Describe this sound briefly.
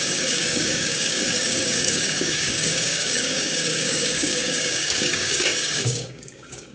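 Bathroom tap running into a sink while water is scooped and splashed onto a head to wet it, with small splashes through the steady flow.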